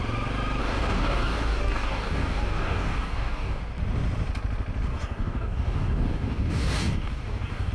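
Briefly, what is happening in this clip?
Honda CRF250's single-cylinder four-stroke engine running while the motorcycle is ridden.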